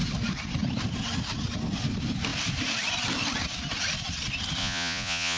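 1/10-scale short course RC trucks racing on a dirt track: a steady, dense noise of motors and tyres with a strong low rumble.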